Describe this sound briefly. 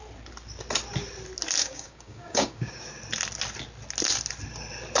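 Purple glitter slime being pressed and folded by hand, giving off irregular short, sharp pops and clicks, about a dozen, with faint crackling between them.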